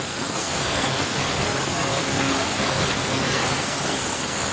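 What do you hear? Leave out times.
Handheld angle grinder with a cutting disc running and cutting through a steel rolling-shutter profile strip, a loud, steady screech.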